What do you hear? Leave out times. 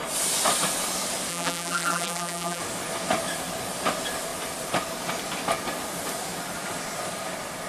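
Diesel shunting locomotive running as it hauls a train of coaches away.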